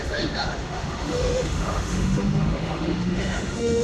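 Street traffic rumble with indistinct men's voices talking.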